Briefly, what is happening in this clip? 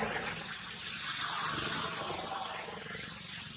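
Outdoor background hiss with no clear calls or voices.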